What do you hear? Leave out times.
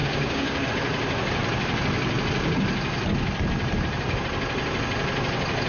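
Yard truck's diesel engine idling steadily.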